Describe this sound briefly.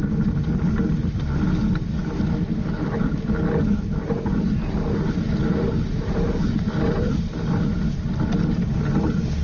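Sportfishing boat's engines running with a steady low rumble, mixed with wind on the microphone and water splashing alongside the hull.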